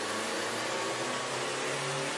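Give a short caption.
Chevy Sonic's 1.4-litre turbocharged four-cylinder engine running hard on a chassis dyno, breathing through a K&N cold air intake, its note climbing in pitch in steps over a loud steady rushing hiss.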